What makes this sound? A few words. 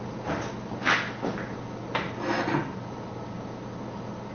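frying pan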